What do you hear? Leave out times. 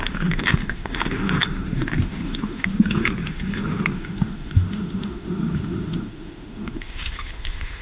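Seawater sloshing and splashing around a camera at the waterline.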